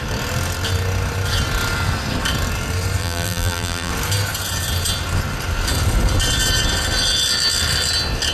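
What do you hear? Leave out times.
An engine running, its pitch rising and falling again and again, with clicks and rattles of machinery over it.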